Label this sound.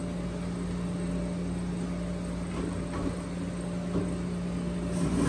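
machine hum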